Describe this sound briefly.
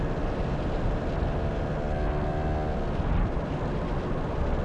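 Motorcycle engine running while riding, its pitch rising, holding and dropping with the throttle several times, over a heavy low rumble.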